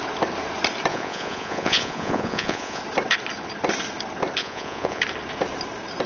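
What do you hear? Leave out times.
Iron hammers striking granite rocks by hand, breaking them into gravel.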